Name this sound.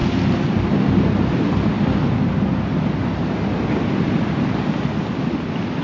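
sea surf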